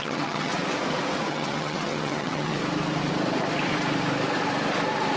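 Steady outdoor background noise with a few faint clicks, growing slightly louder near the end with faint steady tones, in the manner of distant motor traffic.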